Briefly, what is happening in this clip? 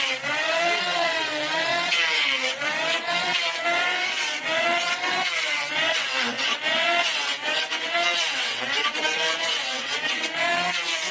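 Electric hand planer running while it is pushed along a wooden board, planing it down.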